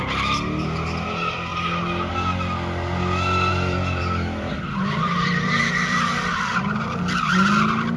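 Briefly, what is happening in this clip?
A car doing donuts.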